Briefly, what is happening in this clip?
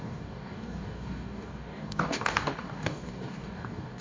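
Tennis rally in a stadium: isolated sharp pops of racket on ball over a steady crowd hum.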